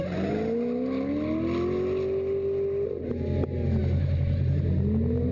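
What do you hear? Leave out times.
Corvette V8 being revved hard and lifted off again and again while drifting, its pitch rising and falling in repeated sweeps, heard from on board the open-topped car.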